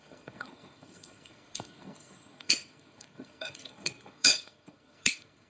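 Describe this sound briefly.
A metal fork clinking and scraping against a ceramic plate as a child eats, in irregular sharp clinks with a few louder knocks.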